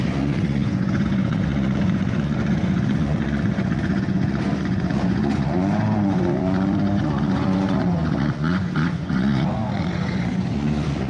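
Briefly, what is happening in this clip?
Rally car engines running at idle in a queue, a steady low drone.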